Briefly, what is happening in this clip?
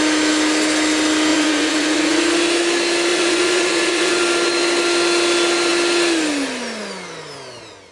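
Electric hand mixer with a whisk attachment whipping egg whites in a glass bowl.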